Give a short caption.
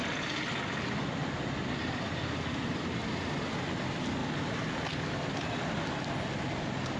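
Steady rushing street noise on the camera's microphone while moving.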